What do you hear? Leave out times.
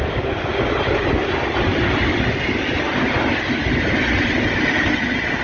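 Passenger train passing close by at speed: a steady rush of wheels on rail.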